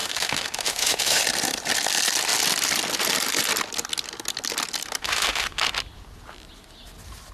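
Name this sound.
rustling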